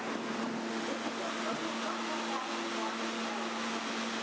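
Kawasaki R-143 subway train running: a steady low hum over loud, continuous rushing noise.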